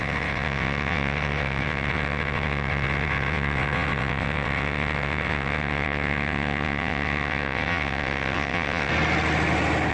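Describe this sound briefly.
Heavy diesel engine idling steadily.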